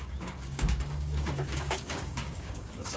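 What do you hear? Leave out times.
Compressed air hissing loudly from an air chuck into a car tire to seat its bead, in two bursts.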